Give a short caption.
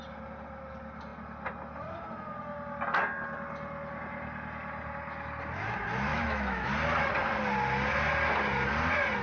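Nissan FG-series gasoline forklift engine running, revved up and down several times.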